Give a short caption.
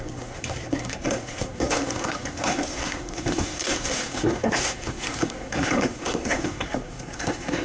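A Leaf Autographed Mini-Helmet cardboard box being handled and opened by hand: irregular crinkling, rustling and light knocks of packaging.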